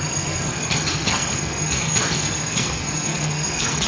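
TPU membrane laminating machine running: a steady machine hum with a thin high whine over it. A few short sharp ticks come through, several close together near the end.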